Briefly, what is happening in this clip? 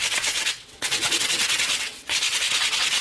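Abrasive paper rubbed by hand over a steel part of an antique Bulldog revolver held in a bench vise, in fast back-and-forth strokes, to take off rust. A few light clicks and knocks of metal parts being handled come first.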